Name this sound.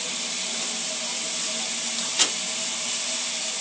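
steam locomotive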